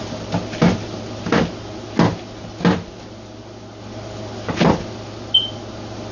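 Egg-crate cardboard being knocked to shake dubia roaches off it: five sharp knocks about two-thirds of a second apart, then one more after a pause of about two seconds.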